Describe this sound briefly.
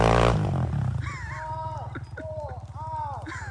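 Small single-cylinder four-stroke Kawasaki pit bike engine running through snow.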